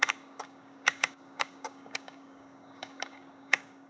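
Aperture ring of a Canon 50 mm lens turned through its hard click stops: about a dozen sharp, irregularly spaced clicks over a steady low hum.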